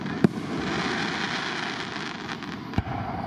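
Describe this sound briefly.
Aerial fireworks shells bursting in a public display.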